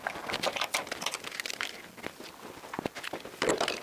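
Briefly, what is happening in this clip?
Electrical installation handwork at a wall box: cable wires rustling and crackling as they are handled.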